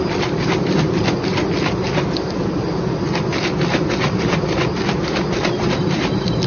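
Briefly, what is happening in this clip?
A Varroa Easy Check jar of winter windshield washer fluid and bees being shaken by hand for an alcohol mite wash.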